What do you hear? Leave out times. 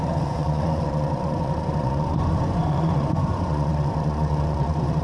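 Diesel engine of a truck-mounted crane running steadily with a low rumble and a steady hum, powering the crane that lifts a railcar bogie.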